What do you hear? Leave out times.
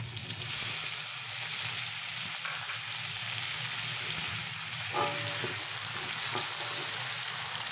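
Garlic, onion and diced tomato sizzling in hot oil in a pan as they are stirred with a spatula.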